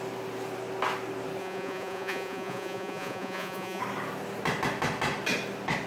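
A cooking utensil knocking against a stainless-steel skillet while pasta is tossed in it: one knock about a second in, then a quick run of about seven sharp taps near the end, over a steady hum.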